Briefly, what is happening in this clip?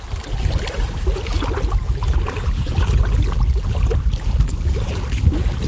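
Wind rumbling on the microphone, over small waves lapping at a gravel lakeshore and light splashing from hands holding a trout in the shallows.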